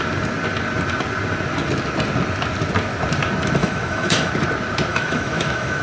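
Model railway diesel locomotive hauling a breakdown crane train slowly over newly laid track on a test run. A steady high motor whine runs under irregular light clicks of wheels over rail joints and pointwork, with one sharper click about two-thirds of the way through.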